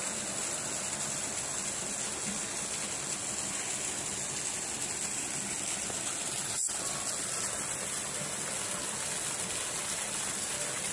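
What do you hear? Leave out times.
Steady rushing and splashing of water from a pond fountain jet.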